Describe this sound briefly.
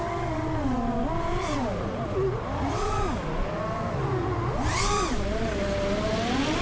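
FPV quadcopter on prototype T-Motor 2505 1850 KV motors running on 6S, its motor and propeller whine rising and falling continuously with the throttle during agile low flying.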